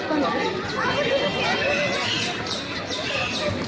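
Indistinct voices of people talking, too unclear to make out words.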